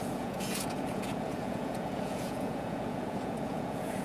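Steady low hum of an idling vehicle heard from inside its cabin, with a couple of brief faint clicks about a second in and near the end.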